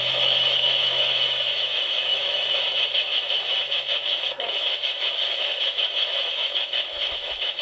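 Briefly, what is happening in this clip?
Spirit box sweeping through radio frequencies: a steady hiss of static, chopped by rapid flicker from the channel scanning.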